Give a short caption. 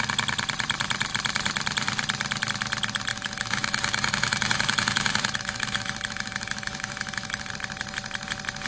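Twin-cylinder model steam engine running on compressed air, its exhaust puffing in a rapid, even beat.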